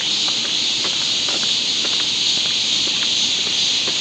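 A steady, high-pitched insect chorus hissing in the background, with faint scattered small clicks and rustles.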